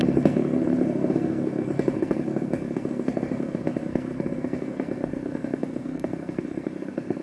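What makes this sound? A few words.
turboprop aircraft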